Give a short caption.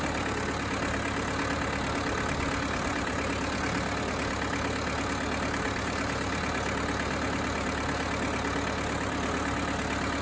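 Ford farm tractor's engine running steadily at an even speed while the tractor is driven forward.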